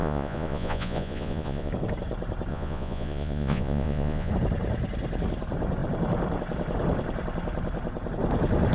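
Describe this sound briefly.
Fishing boat's motor idling steadily, with a few sharp knocks and clicks scattered through.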